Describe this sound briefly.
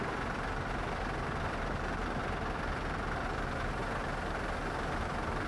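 Heavy diesel engines of a Scania V8 truck and a Volvo 260 wheel loader idling steadily.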